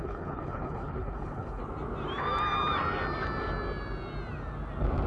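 Low, steady rumble of the Soyuz-2.1a rocket's engines running up to full thrust on the pad just before liftoff. About halfway through, a high-pitched call of about two seconds, falling slightly in pitch, sounds over the rumble.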